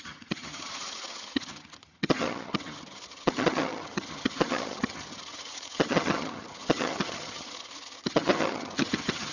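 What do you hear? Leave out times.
Fireworks display: aerial shells bursting, with many sharp bangs in quick succession over a continuous hiss.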